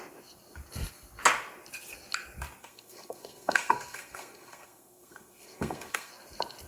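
Wooden rolling pin rolling small rounds of dough on a marble board, with a few scattered light knocks and clicks of wood on stone, the sharpest about a second in.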